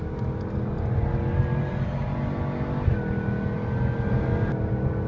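Supercharged V8 of a Jaguar F-Type R coupe pulling hard on a racetrack, heard from inside the cabin: its note climbs steadily, breaks off about two and a half seconds in for an upshift, then climbs again from a lower pitch.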